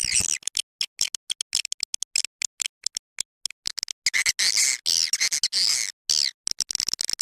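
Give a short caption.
Swiftlet call recording, the lure sound played in swiftlet nesting houses: dense, rapid high-pitched twittering chirps broken by many short gaps.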